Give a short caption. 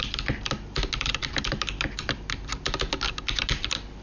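Typing on a CannonKeys Satisfaction75 mechanical keyboard with Holy Panda tactile switches, a brass plate and PBT keycaps. Keystrokes come in a fast, steady stream, with a few short pauses.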